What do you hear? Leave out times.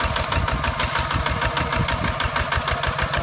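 Single-cylinder diesel engine of a Hinota HG Gold 155 DI two-wheel walking tractor running steadily with a rapid, even beat while it pulls a plough through soil.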